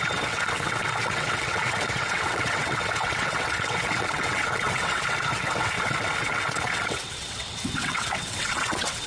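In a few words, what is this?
water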